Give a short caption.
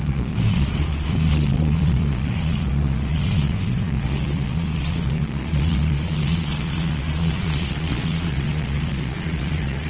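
Boat engine running steadily at constant speed, under water noise and wind on the microphone.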